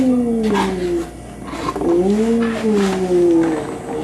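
A woman's voice making two long, drawn-out "ooh" sounds, each rising briefly and then sliding down in pitch, with a short pause between them.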